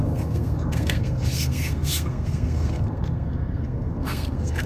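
Household scissors being handled, giving a few scattered clicks and scrapes, over a steady low rumble.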